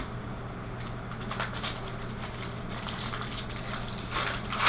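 Foil wrapper of a football trading-card pack crinkling and rustling as hands tear it open and handle the cards, with louder crinkles at the start and near the end.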